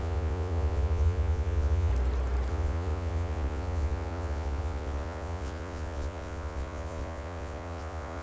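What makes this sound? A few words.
snowfall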